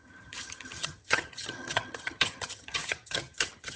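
Tarot deck being shuffled by hand: a rapid, irregular patter of card edges clicking and slapping together, starting about half a second in.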